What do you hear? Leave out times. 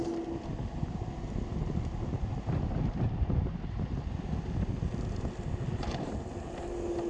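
Homemade electric go-kart on the move.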